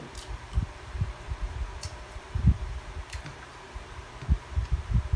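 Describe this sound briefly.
Electric fan running steadily, under a string of low thumps and a few faint clicks from eating by hand at the table.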